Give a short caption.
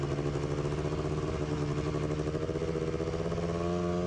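Honda TRX250R ATV's two-stroke single-cylinder engine running under riding load, its pitch rising and falling repeatedly as the throttle is opened and eased off.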